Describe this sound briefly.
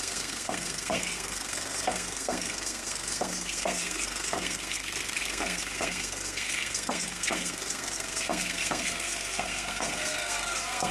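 Folk percussion: a drum beaten in a steady pattern of paired strokes over the continuous rustling hiss of shaken gourd rattles.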